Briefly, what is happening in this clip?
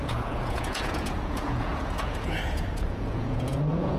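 Diesel engine of a heavy rotator tow truck running, with a low steady drone.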